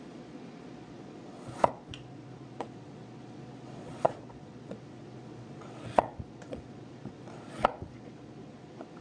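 Teruyasu Fujiwara Japanese chef's knife slicing through a potato and knocking on a wooden butcher-block board: four sharp knocks about two seconds apart, with lighter taps in between.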